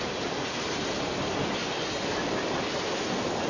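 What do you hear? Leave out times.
Norfolk Southern freight locomotive's multi-note air horn sounding for a street crossing.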